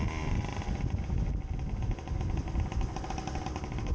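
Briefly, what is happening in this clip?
Motorcycle engines running, heard from the camera rider's own bike, with the engine note rising and falling as the throttle changes; a small Mobylette moped engine runs alongside.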